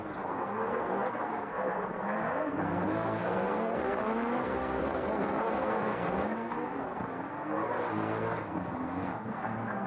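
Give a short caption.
Nissan Silvia drift car's engine revving hard, its pitch climbing and dropping again and again as the throttle is worked through the drift, with tyres squealing; heard from inside the cabin.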